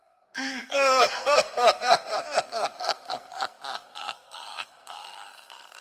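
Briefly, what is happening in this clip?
A man's maniacal laugh treated with echo, in quick repeating pulses.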